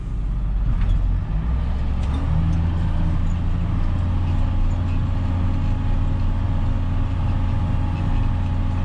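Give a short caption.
John Deere tractor's diesel engine running steadily while pulling a lime spreader, heard from inside the cab.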